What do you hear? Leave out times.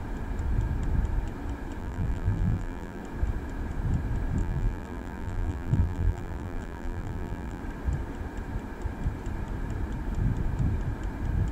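Prego air fryer running: its wind-up mechanical timer ticking steadily over the steady hum of the fan, counting down the last minute of cooking. Gusty wind rumble on the microphone underneath.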